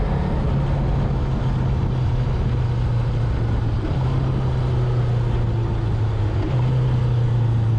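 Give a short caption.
Honda CB750 Four's air-cooled inline-four engine running at idle through its exhaust.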